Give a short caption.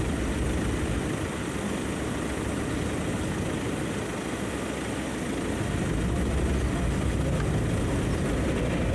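A vehicle's engine running at idle.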